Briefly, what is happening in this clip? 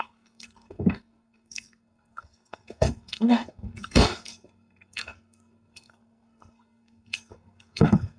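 Chewing and biting on chicken feet: short, irregular mouth sounds.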